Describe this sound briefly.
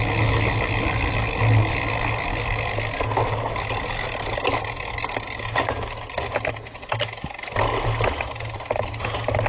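Cyclocross bike ridden over rough ground: a steady rumble with scattered sharp knocks and rattles.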